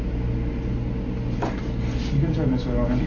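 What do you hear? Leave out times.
A steady electrical hum runs throughout.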